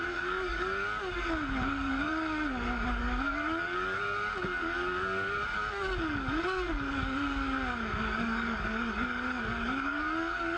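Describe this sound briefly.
Formula Challenge single-seater race car's engine, heard from on board at racing speed: the revs climb and drop again and again as it accelerates, shifts gear and slows for the tight chicanes. A steady high whine runs underneath.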